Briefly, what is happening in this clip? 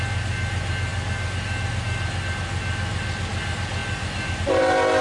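Low steady rumble of an approaching diesel-hauled freight train.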